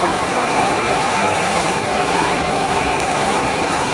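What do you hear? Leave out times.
1/10-scale RC4WD Gelande II Defender 90 crawler driving through loose sand and gravel: a wavering whine from its drivetrain over the steady hiss and crunch of the tyres digging in.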